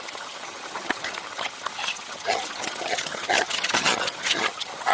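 Footsteps on a wet asphalt road: a Neapolitan Mastiff's paws and a walking man's shoes, heard as irregular light scuffs and clicks, with a louder scuff near the end.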